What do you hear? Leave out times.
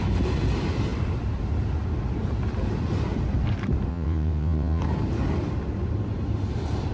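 A train rolling past: a steady low rumble of wheels and cars on the rails.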